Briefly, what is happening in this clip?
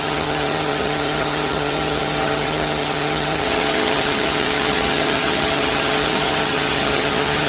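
Steady electrical hum made of several steady tones over a faint hiss, the blank soundtrack of a videotape between two programmes.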